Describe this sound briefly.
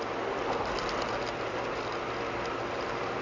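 Steady tyre and road noise of a car driving at about 55 mph on a concrete road surface, heard inside the car. A few light ticks come through.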